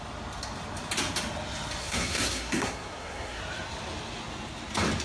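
A cat's claws catching and scraping on a window screen as it climbs, in a few short scratchy rattles about one, two and five seconds in, over a faint steady hum.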